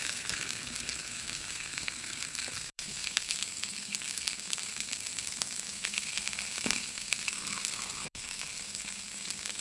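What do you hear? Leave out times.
Pork ribs sizzling on a hot stone over an open wood fire: a steady high hiss with a few sharp pops.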